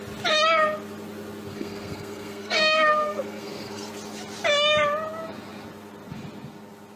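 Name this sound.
meow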